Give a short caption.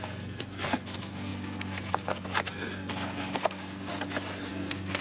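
Hands fitting a covering onto a battery cable under a Jeep's hood: scattered light clicks, taps and rustles over a steady low hum.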